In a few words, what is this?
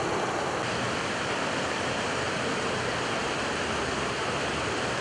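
river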